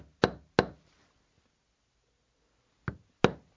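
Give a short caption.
A 1.5-pound maul striking a basketweave stamping tool into cased leather on a stone slab.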